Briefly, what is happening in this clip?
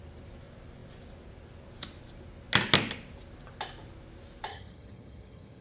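Scattered clicks and knocks of hand work on a workbench as tools and a small carbon fibre landing gear part are handled.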